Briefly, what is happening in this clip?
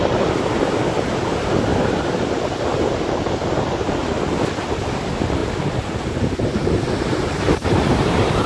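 Ocean surf washing on a sandy beach, a steady rushing noise, with wind buffeting the microphone.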